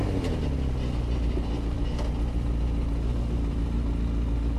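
Suzuki sport motorcycle's engine running at a steady cruise, its note easing down slightly at the start and then holding even, under a constant rush of wind and road noise.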